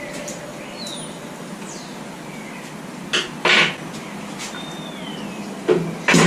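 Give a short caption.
About five sharp clicks and knocks of metal parts and tools being handled on a stripped minimoto frame during disassembly.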